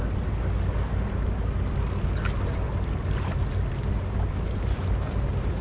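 Steady low rumble of wind buffeting the microphone over open water, with a couple of faint clicks about halfway through.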